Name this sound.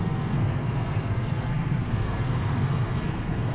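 car interior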